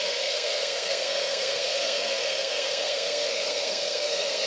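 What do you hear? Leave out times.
Husqvarna electric cut-off saw with a diamond blade running steadily while cutting into a concrete slab, a constant high whine over a grinding noise.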